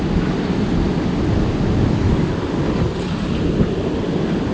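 Steady rush of churning white water in the canal below, mixed with wind rumbling on the microphone.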